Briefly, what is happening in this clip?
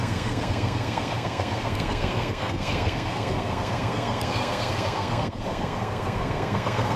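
Southern Aurora stainless-steel passenger carriages rolling past at speed, their wheels clattering over the rail joints, with the low drone of the diesel locomotives at the head of the train.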